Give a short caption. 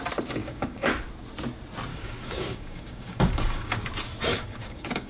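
Scattered clicks and knocks of gloved hands working behind a golf cart's plastic dash panel, fitting a replacement headlight switch.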